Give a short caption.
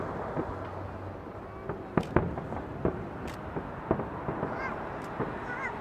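Aerial firework shells bursting overhead in a string of separate sharp bangs.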